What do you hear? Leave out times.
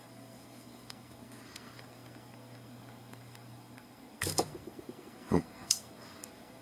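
Small handling noises of hands working small plastic parts.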